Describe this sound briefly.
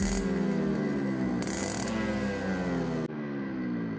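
Motorcycle engine running at the exhaust pipe.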